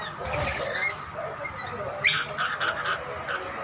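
Rainbow lorikeets chirping and screeching, with short rising calls in the first half. There is one loud, sharp screech a little past halfway, followed by a quick run of chattering calls.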